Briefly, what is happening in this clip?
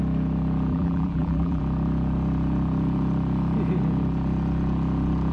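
Suzuki 2.5 hp single-cylinder four-stroke outboard motor running steadily, pushing a small kayak along a canal.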